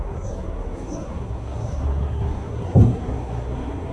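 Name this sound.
light aircraft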